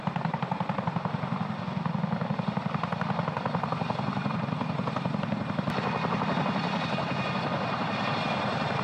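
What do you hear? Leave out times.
CH-47 Chinook tandem-rotor helicopters hovering with sling loads: steady rotor and turbine noise with a fast blade chop.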